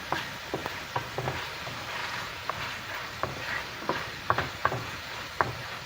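Chicken breast strips and onion frying in a pan: faint sizzling with irregular small ticks and pops. A wooden spatula stirs the pieces near the end.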